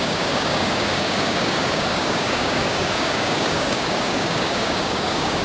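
Ocean surf washing onto a shallow sandy beach: a steady, even hiss of breaking water with no single wave standing out.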